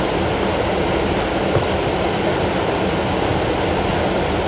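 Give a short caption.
Steady rush of flowing river water, with a couple of faint knocks.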